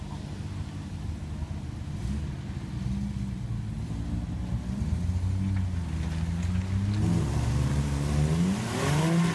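Engine of a military off-road truck labouring in a deep mud hole, its revs rising and falling, then climbing steeply to a loud peak near the end before dropping back.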